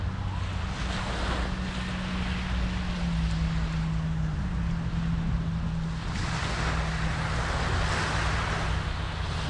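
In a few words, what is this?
ocean waves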